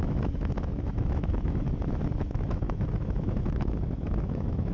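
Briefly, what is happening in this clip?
Wind buffeting the microphone over a Triumph Tiger 800 XCx's three-cylinder engine running at road speed. The engine note drifts slowly higher and shifts a few times, with the throttle eased and opened through the bends.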